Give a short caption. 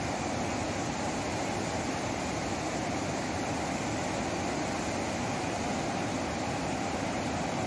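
Water thundering through the open spillway gates of a large dam and crashing into the churning pool below: a steady, unbroken rush.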